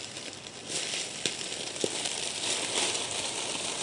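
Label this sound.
RC car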